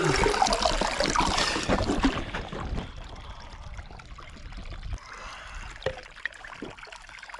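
Spring water gushing from a plastic pipe into a plastic drinking bottle and splashing into the pool below, loudest for the first three seconds, then fading to a fainter trickle.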